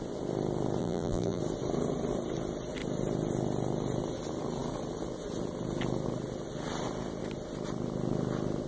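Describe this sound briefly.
Tabby cat purring steadily while being scratched under the chin and on the head, a sign that it is content.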